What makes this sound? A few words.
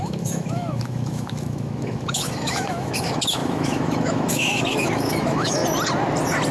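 engine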